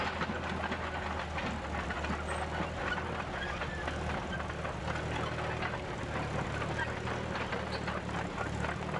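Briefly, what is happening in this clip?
Bristol 25 crawler dozer running steadily under load, with the rattle and clatter of its steel tracks as its angled blade pushes a pile of pine needles and soil along the track.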